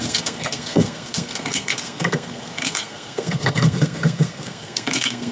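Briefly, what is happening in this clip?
Hampton Bay Hugger ceiling fan running, with a faint steady motor hum and irregular light clicks and rattles.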